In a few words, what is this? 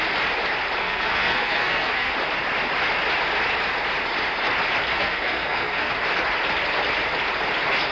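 applause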